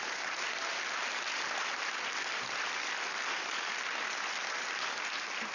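A large audience applauding steadily, a dense even clatter of many hands clapping.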